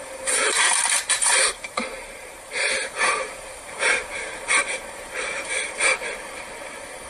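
A person's heavy, tense breathing in short noisy breaths: a quick cluster about half a second in, then irregular breaths through the middle that fade out.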